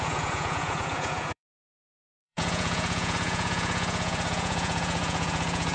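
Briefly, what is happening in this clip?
A công nông two-wheel tractor's single-cylinder diesel engine running hard and steadily while its drive wheels spin and dig in deep mud, the machine stuck.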